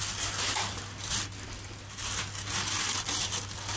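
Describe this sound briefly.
Tissue-paper sewing-pattern pieces and the fabric under them rustling and crinkling as they are picked up and smoothed flat on a table. The sounds are faint and come in short, irregular bursts.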